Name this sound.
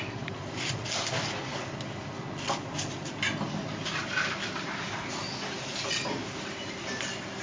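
kitchen knife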